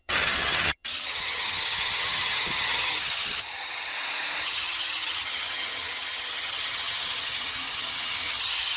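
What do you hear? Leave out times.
A power drill spinning a wire brush wheel against the rusty steel plate of an antique lock, scrubbing off rust: a steady hiss over the motor's whine.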